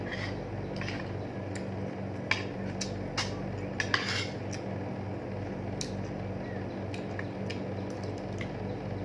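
Metal fork and spoon clinking and scraping against a plate while eating, with a handful of sharp clicks bunched around the middle. A steady low hum runs underneath.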